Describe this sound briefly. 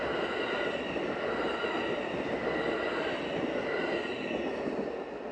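Horn of Amtrak's Siemens ALC-42 Charger locomotive sounding three blasts as the Empire Builder passes.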